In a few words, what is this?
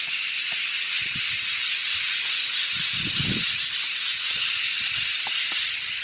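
hiss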